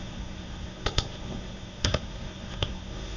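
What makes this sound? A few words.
computer mouse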